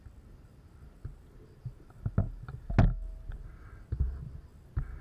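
A series of sharp knocks and bumps, the loudest about three seconds in, with low rumbling after it.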